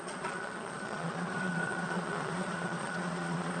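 Lottery ball drawing machine running with a steady whooshing, rumbling noise as a ball is drawn into its clear acrylic catch chamber. The rumble strengthens about a second in.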